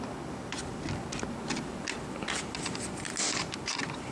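Scattered clicks and taps of a plastic suction-cup opening pliers being picked up and handled, with the loudest cluster of clicks about three and a half seconds in.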